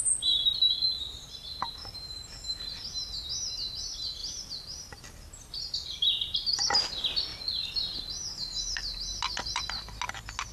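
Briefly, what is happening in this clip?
Small songbirds singing, with a continuous high-pitched, rapidly repeating warble.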